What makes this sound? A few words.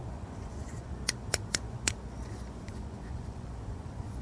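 syringe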